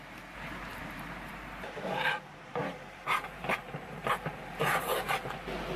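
Spoon stirring porridge in a saucepan, scraping the bottom of the pan in a run of short, irregular rasping strokes.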